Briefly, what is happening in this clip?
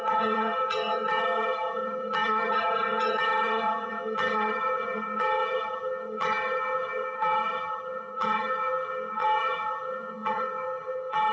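Two cast-bronze church bells, a 550 kg bell tuned to A and a 30 kg bell tuned to E, ringing as they swing to rest.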